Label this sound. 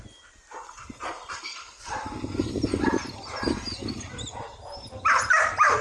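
dog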